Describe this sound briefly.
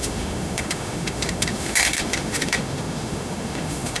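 Metal clicks and rattles from a wire-mesh live-catch mouse trap being handled and set.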